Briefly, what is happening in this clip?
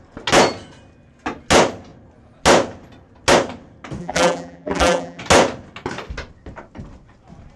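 A handgun fired in a rapid string of about fifteen shots.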